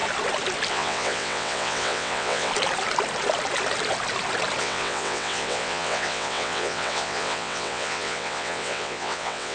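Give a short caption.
Steady rushing hiss of running water, slowly fading away.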